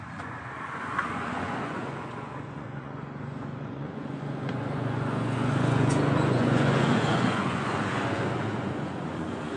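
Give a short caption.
Road traffic.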